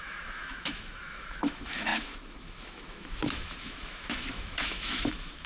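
Footsteps of someone walking a trail, short scuffing or crunching steps at an uneven pace of roughly one a second.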